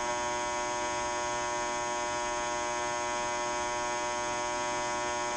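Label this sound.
electrical hum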